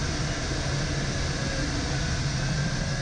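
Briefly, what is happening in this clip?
Steady rush of air around the canopy of a DG505 glider on aerotow, under the drone of the tow plane's engine ahead. A faint wavering whine runs through it.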